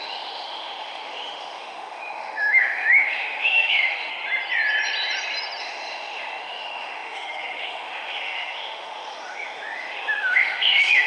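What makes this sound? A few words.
birds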